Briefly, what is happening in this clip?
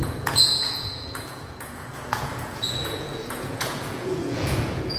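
Table tennis rally.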